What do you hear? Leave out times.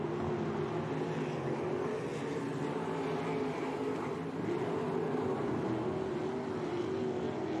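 A field of 305 sprint cars' small-block V8 engines running on a dirt oval, several heard at once, their overlapping notes wavering up and down as the cars circle the track.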